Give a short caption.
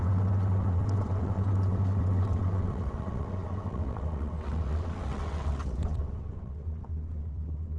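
Nissan RD28T 2.8-litre straight-six turbodiesel driving a vehicle along a gravel track.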